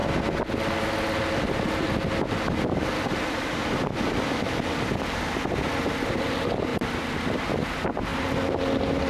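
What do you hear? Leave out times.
Nissan Altima SE-R's 3.5-litre V6 running under load, heard from inside the cabin with steady road and wind noise. The engine note climbs in two long pulls with a drop in between.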